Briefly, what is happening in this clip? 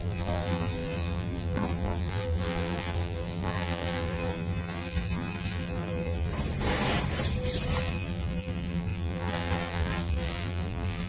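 Hands crushing and crumbling dry, dusty sand packed in a small round dish, giving an irregular gritty crunching and scraping with many small crackles.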